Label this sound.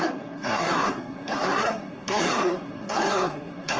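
hand file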